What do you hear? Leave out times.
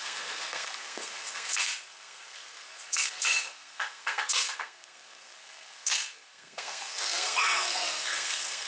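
Handheld power nailer driving nails into the glued corner of a stick frame.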